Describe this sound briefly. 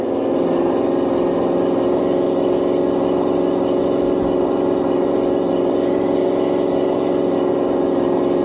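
Sense ESS Dual engine sound module on an Axial SCX6 RC crawler, playing a simulated full-size engine note through its speakers. The note holds steady.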